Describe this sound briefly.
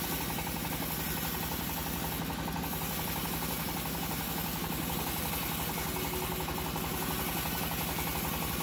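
Homemade bandsaw mill running, its blade ripping lengthwise through a teak log.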